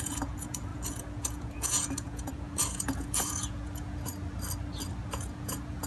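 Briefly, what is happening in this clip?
Small metal clicks and jingles of quarter-inch nuts, flat washers and lock washers rattling on a threaded rod as it is turned and threaded through a hole in a metal ring.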